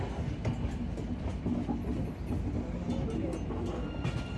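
Humsafar Express passenger coaches running on track: a steady rumble with the clatter of wheels over rail joints and a few sharp knocks, the loudest near the end.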